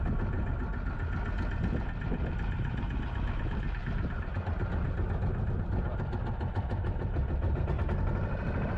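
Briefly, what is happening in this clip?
Fishing boat's engine running steadily, a continuous low rumble.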